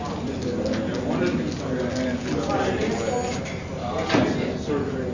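Indistinct chatter of several people in a room, with a few light clicks.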